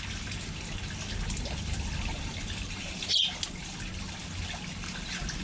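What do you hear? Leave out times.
Sparrows chirping.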